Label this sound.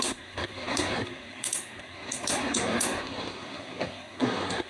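switch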